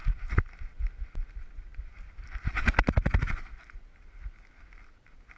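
A harness-mounted GoPro jostling on a running dog: uneven thumps and rubbing from the mount and strap, with a burst of fast rattling lasting about a second, about halfway through.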